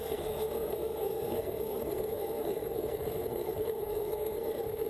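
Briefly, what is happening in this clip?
Steady wind and tyre noise picked up by a handlebar-mounted camera on a road bike riding at speed.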